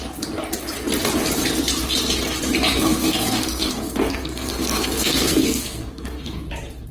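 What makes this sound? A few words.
pouring water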